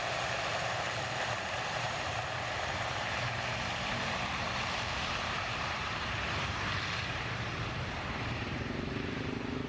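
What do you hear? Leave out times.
Twin turboprop engines of an ATR 72-600 at takeoff power during its takeoff run: a loud, steady roar.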